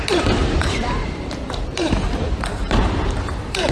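Table tennis rally: the ball clicks sharply off the rackets and the table in quick, irregular succession.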